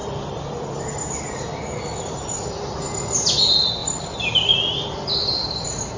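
Birds chirping and calling over a steady background hiss, with a few louder chirps and sharp falling whistles about halfway through.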